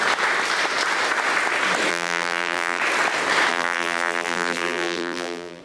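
Audience applauding, fading away about five seconds in.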